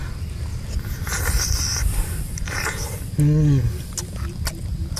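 Someone eating santol fruit: biting and sucking at the juicy pulp, with a short hummed "mm" a little past the middle and a few sharp wet mouth clicks after it.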